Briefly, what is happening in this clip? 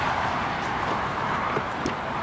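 Steady rushing road-traffic noise with a low rumble underneath, and a few light clicks and knocks as a car door stands open and someone climbs in.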